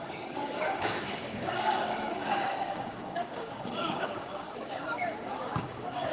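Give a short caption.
Sounds of a live basketball game: players and spectators calling out around the court while the ball bounces on the floor.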